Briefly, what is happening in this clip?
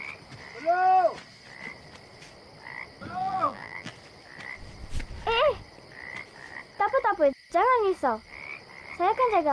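A night-time frog chorus.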